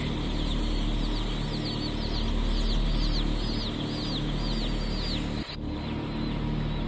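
Baby chicks peeping: a run of short, high cheeps, about two or three a second, that stops about five and a half seconds in. Under them is a steady hum.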